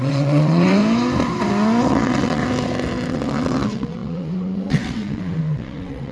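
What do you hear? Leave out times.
Drift cars' engines revving up and down again and again as they slide through a hairpin, with tyres squealing. At times two engines sound at once at different pitches.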